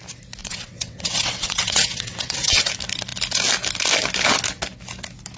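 Foil Panini Prizm basketball card pack crinkling and tearing as it is ripped open by hand, a run of irregular crackles that dies down near the end.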